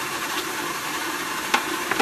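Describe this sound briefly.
A steady mechanical hum runs throughout.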